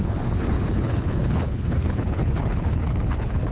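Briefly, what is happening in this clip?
Wind rushing over a helmet-mounted microphone on a 2019 Honda CBR500R at road speed, with the bike's parallel-twin engine running under it. The noise is steady, heaviest in the low end.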